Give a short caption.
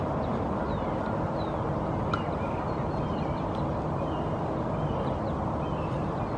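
Steady outdoor background rumble, with faint, brief chirps of small birds now and then.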